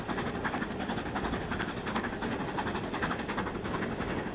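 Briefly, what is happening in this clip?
A steam-hauled train running at speed, heard from an open carriage window behind BR Standard Class 7 'Britannia' Pacific 70013 Oliver Cromwell: a steady loud noise of wind, exhaust and wheels on rail. A few sharp clicks are char from the smokebox striking the camera.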